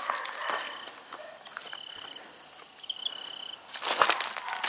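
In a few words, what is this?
footsteps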